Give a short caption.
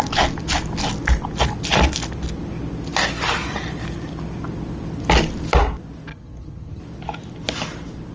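Utensils knocking and scraping as coconut oil is scooped from a plastic jar and stirred through cooked rice in a rice cooker's inner pot: scattered short clicks and knocks, over a steady low hum.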